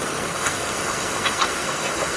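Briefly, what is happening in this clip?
A few sharp metallic clicks and clinks of a wrench and fittings on a five-horsepower diesel engine being reassembled by hand, spaced out.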